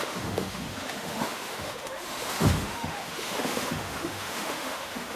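Kayak paddles dipping and splashing in shallow sea water, with water sloshing around a tandem sit-on-top kayak's hull in uneven surges and one louder splash about two and a half seconds in.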